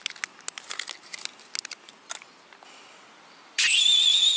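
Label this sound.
plastic packet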